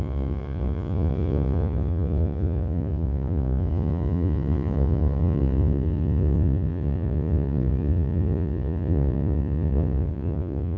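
Motorcycle running at a steady pace along a road: a constant low rumble of engine and passing air.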